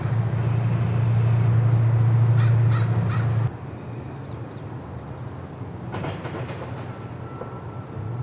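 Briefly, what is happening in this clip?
Crows cawing several times over a steady low rumble of outdoor ambience.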